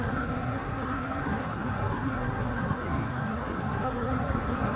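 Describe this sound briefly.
Multirotor drone's motors and propellers whining steadily, several pitches wavering together as the throttle changes.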